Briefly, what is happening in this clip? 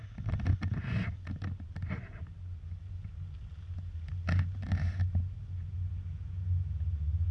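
Steady low rumble of a camera travelling along a wet dirt road.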